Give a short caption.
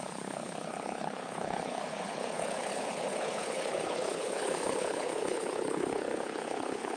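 Airbus H145 D3 helicopter running, its twin turboshaft engines and five-blade rotor giving a dense mechanical drone with a thin, steady high whine, growing steadily louder.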